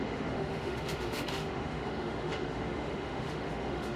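A steady background hum and rushing noise, with a few faint clicks of a fork against a paper plate.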